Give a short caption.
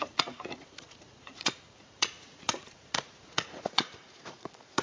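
Wood being chopped by hand.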